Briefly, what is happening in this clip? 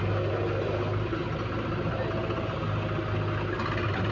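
JCB 3DX backhoe loader's diesel engine running steadily as the backhoe digs soil and swings to the trolley, with a few sharp knocks from the bucket and arm.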